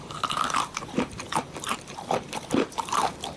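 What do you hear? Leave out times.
Chunks of dry Uralochka edible clay crunching as they are bitten off and chewed.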